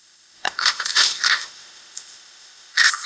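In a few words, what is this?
plastic bag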